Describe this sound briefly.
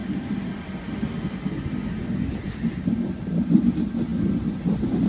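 Sydney Trains H set (OSCAR) double-deck electric train pulling away from the platform.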